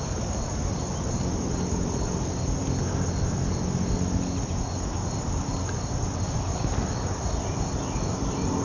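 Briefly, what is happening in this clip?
A steady, high-pitched chorus of crickets and other insects, with a fainter chirp pulsing at an even rate underneath it.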